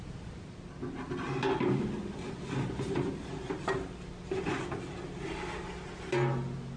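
A metal baking tray slid by hand onto the rack of a countertop toaster oven, scraping and clinking on the rack, ending in a loud clunk near the end.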